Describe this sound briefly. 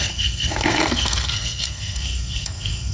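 Hands scooping and squishing wet sand and muddy water while digging for snails.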